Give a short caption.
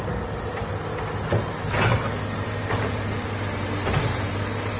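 Komatsu hydraulic excavator crawling on its steel tracks, its diesel engine running steadily.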